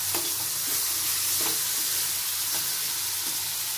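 Raw banana pieces and onions sizzling in oil in a metal pot, a steady hiss, while a steel spoon stirs them and scrapes against the pot about once a second.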